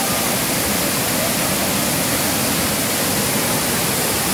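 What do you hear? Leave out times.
A waterfall rushing steadily, white water pouring over boulders into a rocky stream.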